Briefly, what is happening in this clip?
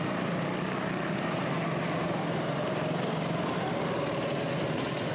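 A pack of quarter midget race cars' small single-cylinder Honda 160 engines running together as the cars lap a short oval, a steady, loud buzz that swells and fades as cars pass.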